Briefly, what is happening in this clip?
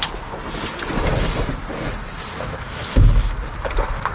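A canoe and gear being handled at the put-in: a run of irregular knocks, thuds and scrapes.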